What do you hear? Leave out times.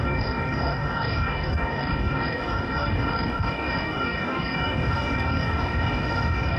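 Railroad crossing bell ringing in a fast, steady rhythm while a train approaches, over the low rumble of the oncoming train.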